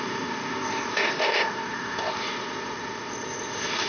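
Metal hand tools clinking on a hard floor: one sharp clink with a brief ring about a second in, a weaker one just after, then a couple of light ticks near the end.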